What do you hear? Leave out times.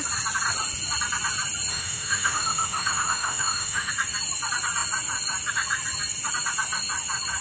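Night chorus of frogs and insects.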